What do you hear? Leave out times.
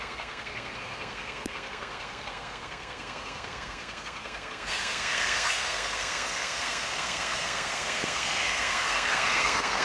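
LNER A1 Pacific steam locomotive 60163 Tornado, a three-cylinder 4-6-2, accelerating hard with a heavy train.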